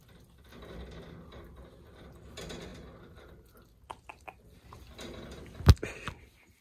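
Soft clicks and small wet smacks from a calico cat sniffing and licking at a finger through a wire cage. One sharp knock against the cage wires about six seconds in is the loudest sound.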